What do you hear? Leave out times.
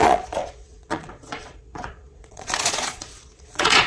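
Tarot cards being shuffled and handled: a run of irregular papery riffles and sharp snaps.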